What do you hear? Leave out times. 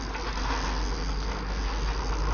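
Wind buffeting the microphone.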